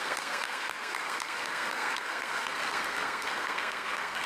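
Audience applauding, with one person's sharp claps close to the microphone at about four a second. The close claps stop a little past halfway and the applause fades out near the end.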